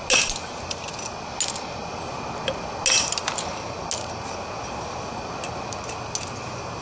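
A billet striking a Florida coral preform, knapping off flakes: four sharp, clinking strikes roughly a second apart, then a lighter tap about four seconds in.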